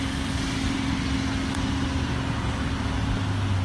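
A single sharp click a little under two seconds in as a golf club strikes the ball on a chip shot. A steady low hum runs underneath.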